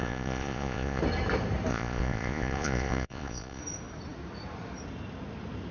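Hiroden streetcar running past close by on street track: a steady rumble of steel wheels on rail with a few sharp clicks over the joints. The sound cuts off abruptly about three seconds in, and a quieter tram running slowly into the stop follows, with a couple of brief high wheel squeals.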